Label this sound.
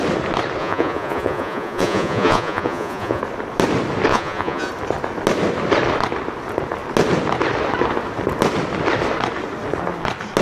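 fireworks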